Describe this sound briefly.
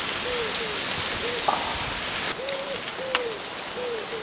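A pigeon cooing.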